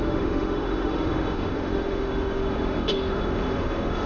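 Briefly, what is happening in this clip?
Motorcycle engine running at a steady cruising pitch over a steady low rumble while riding.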